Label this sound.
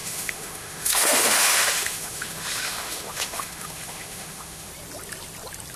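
net splash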